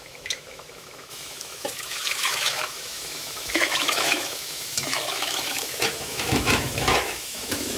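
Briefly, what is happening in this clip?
Aluminium cooking pots and lids clanking and scraping.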